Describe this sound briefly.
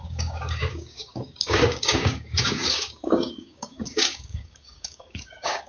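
Wet mustard greens being turned in a pot of broth: irregular splashes, drips and squelches.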